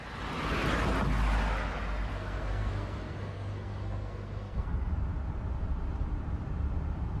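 A city bus going by, the noise of its engine and tyres swelling to a peak about one and a half seconds in. It settles into a steady low engine rumble with a hum.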